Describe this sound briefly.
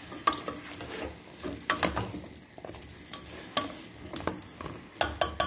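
Spoon stirring cubed squash and ground pork in a metal pot, knocking and scraping against the pot, over a faint sizzle of the cooking.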